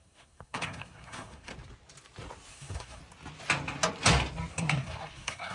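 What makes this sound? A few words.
door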